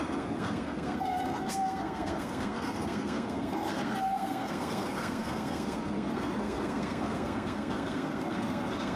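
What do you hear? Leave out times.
Low-floor articulated street trams running past on street track: a steady rumble of steel wheels on rails.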